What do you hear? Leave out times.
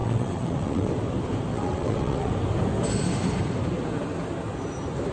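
Hakone Tozan funicular cable car moving through the station: a loud, steady rumble of its wheels on the rails.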